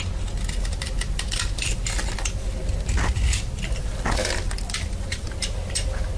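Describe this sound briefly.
A utility knife blade scraping and cutting into a bar of soap: irregular, crisp scratching strokes and small clicks as shavings come away.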